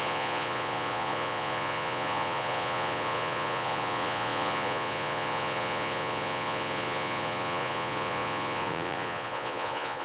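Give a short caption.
Small petrol engine driving the hydraulic pump of a homemade log splitter, running steadily.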